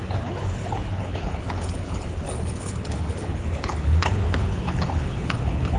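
Shod horse's hooves clip-clopping on cobblestones in a few irregular steps as the cavalry horse shifts and turns, the strikes clearer in the second half.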